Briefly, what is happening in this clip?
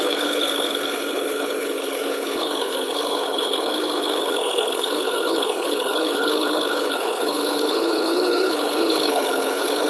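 Simulated truck engine sound from the Tamiya Unimog RC truck's onboard sound unit, running steadily with its pitch stepping up and down as the throttle changes.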